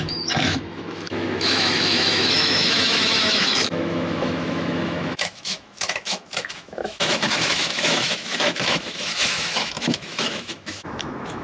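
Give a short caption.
Woodworking power tools in several separate bursts.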